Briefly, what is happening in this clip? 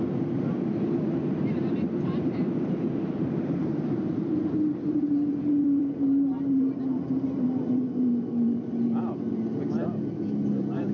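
Cabin noise of a Southwest Airlines Boeing 737 rolling out on the runway just after touchdown: a loud, steady engine and rolling rumble.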